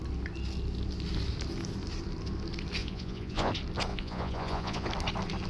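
Soft rustling and scratching of kittens and a hand moving in a cardboard box, with a louder brief rustle about three and a half seconds in.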